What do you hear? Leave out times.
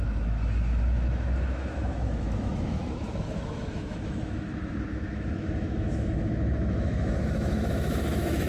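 A road or rail vehicle approaching.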